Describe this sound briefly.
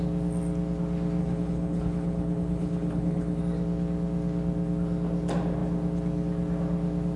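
Steady low electrical hum with several overtones, unchanging in pitch and level, with a few faint knocks and clicks scattered through it.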